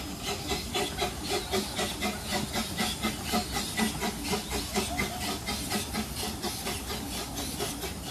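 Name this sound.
miniature train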